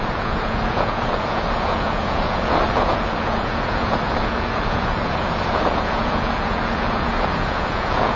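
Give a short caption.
Light aircraft's propeller engine running steadily in cruise flight, a constant hum mixed with wind rushing over a camera microphone mounted outside the aircraft.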